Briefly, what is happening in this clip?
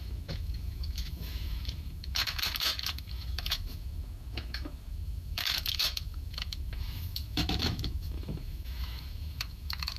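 Hard plastic parts of a DX Kerberios Sentai robot toy clicking, clacking and snapping into place as it is transformed and combined by hand. A scatter of small clicks is broken by several louder clusters of clacks.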